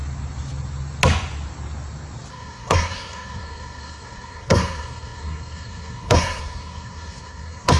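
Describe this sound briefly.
CRKT Woods Chogan tomahawk on a long curved cane handle chopping into a small standing dead, well-cured maple trunk.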